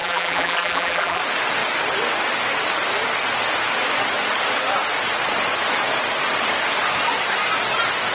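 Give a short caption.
Steady rush of falling water from an indoor artificial waterfall.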